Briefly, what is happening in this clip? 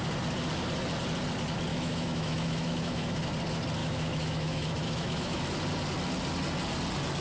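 McLaren Can-Am race car's V8 engine running loud and steady at idle.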